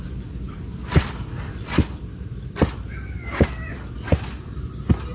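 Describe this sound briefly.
A hand tamper pounding soil to compact it.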